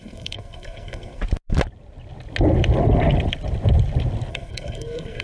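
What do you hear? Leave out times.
Underwater sound picked up by a submerged camera: water movement and low knocks against the housing, with a steady hum throughout.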